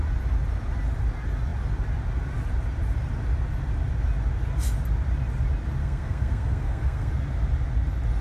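Steady road and engine rumble inside a moving car's cabin, with a single sharp click about four and a half seconds in.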